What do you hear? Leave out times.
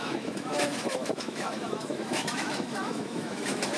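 Vintage electric tram running along street rails, heard from inside the car near the driver's controls: a steady rolling rumble with clicks and rattles from the car body, with people's voices underneath.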